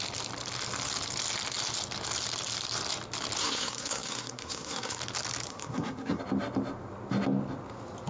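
A thin polyethylene cooking bag crinkling as it is peeled off a soft steamed omelette. After that come a few light knocks, one of them clearly louder, near the end.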